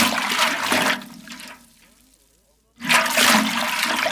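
Two big splashes of a toy truck plunging into shallow river water, each a sudden burst of splashing that dies away over a second or so; the second comes about three seconds in.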